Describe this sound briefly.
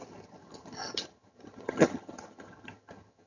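Irregular rustling and crinkling.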